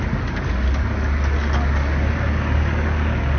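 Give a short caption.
Backhoe loader's diesel engine running steadily, a deep low drone with hiss above it, with a few scattered light clicks over it.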